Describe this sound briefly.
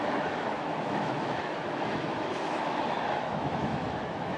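Amrit Bharat Express coaches running past at speed: a loud, steady rush of wheels on the rails and moving air, with rail clatter.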